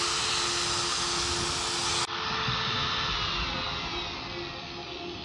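Angle grinder motor running at full speed with no disc fitted. After an abrupt change about two seconds in, it winds down with a slowly falling whine.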